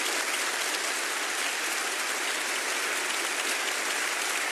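Large audience applauding steadily, a dense, even sound of many hands clapping.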